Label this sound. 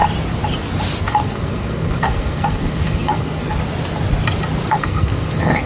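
animal bell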